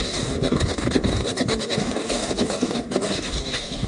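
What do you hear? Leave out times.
Mountain bike tyres rolling over a rough asphalt path, with rattling and a gusty wind rumble on the action camera's microphone.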